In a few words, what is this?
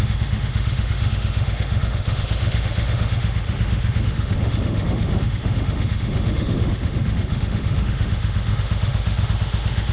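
motorcycle engine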